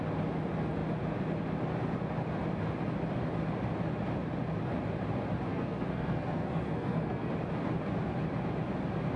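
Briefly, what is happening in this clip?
Steady road and engine noise inside a moving car, an even drone with a low hum.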